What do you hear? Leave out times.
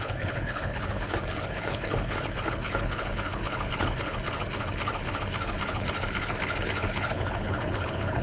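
Motor-driven metal meat grinder running steadily, its auger grinding frozen ice cream bars.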